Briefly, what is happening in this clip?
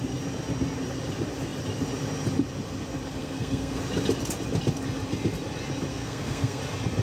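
Train running at speed, heard from on board: a steady rumble of the wheels with rapid clicking over the rail joints and a steady low hum.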